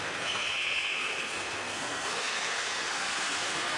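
Steady scraping and hiss of ice hockey skates gliding and cutting across rink ice during play, with a brief high squeal about half a second in.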